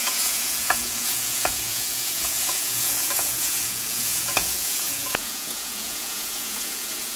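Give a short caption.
Sliced sausage and onion sizzling as they fry in a pot, stirred with a wooden spatula that clicks against the pot now and then.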